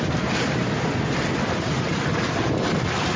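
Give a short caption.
Wind buffeting the microphone over the steady rush and splash of water along the hull and outrigger floats of a solar electric outrigger boat under way.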